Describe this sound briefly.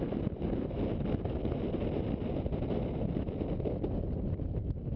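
Strong wind buffeting the microphone: a loud, steady, low rumble of noise with no pitched tone.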